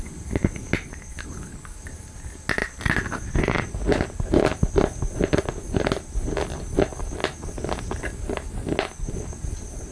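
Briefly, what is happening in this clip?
Close-miked eating sounds: a person biting and chewing crunchy food, making irregular crisp crunches and sharp mouth clicks, some much louder than others.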